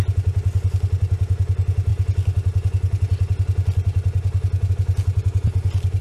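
An engine running steadily at an even idle, a low throb of about ten pulses a second with no change in speed.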